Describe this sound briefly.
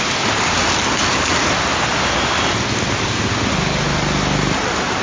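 Heavy rain pouring onto a flooded street, a dense steady hiss.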